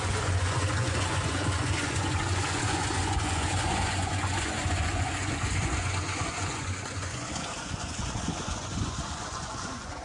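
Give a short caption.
Water running from a pipe spout into a wooden trough, a steady splashing trickle that swells louder, drops back and swells again.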